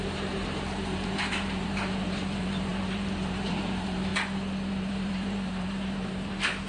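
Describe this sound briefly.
Diesel engine of a tracked rotary drilling rig running steadily with a constant low hum as the rig crawls up steel ramps onto a low-bed trailer, with about five sharp knocks from the tracks on the ramps.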